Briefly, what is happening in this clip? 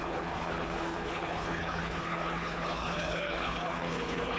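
A steady engine drone keeps up under the voices and shouts of a large crowd.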